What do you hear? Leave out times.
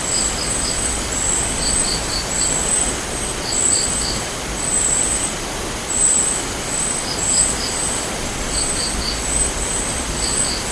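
Crickets chirping: a fast, almost unbroken high-pitched chirping.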